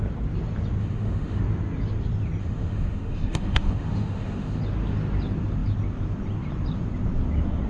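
Steady low outdoor rumble, with two sharp clicks about three and a half seconds in.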